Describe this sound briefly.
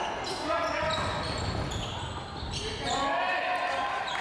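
Live basketball play on a hardwood court: the ball bouncing on the floor as it is dribbled and passed, with voices calling out a couple of times.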